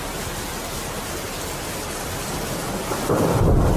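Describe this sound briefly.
Steady rain with rolls of thunder.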